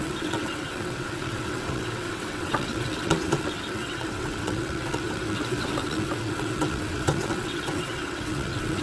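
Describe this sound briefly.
Voron V2.4 3D printer running a fast print: its cooling fans hum steadily while the stepper motors give short pitched whines that change with each toolhead move, with scattered small clicks.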